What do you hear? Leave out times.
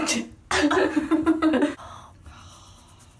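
A person sneezing.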